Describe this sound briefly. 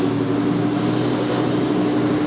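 Lamborghini Huracán's V10 running as the car pulls away at low speed, a steady engine note.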